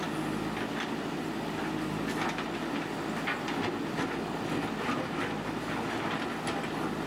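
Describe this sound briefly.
JCB 3DX backhoe loader's diesel engine running steadily under load while its backhoe bucket digs into broken stone, with frequent sharp knocks and clatter of rock against rock and steel.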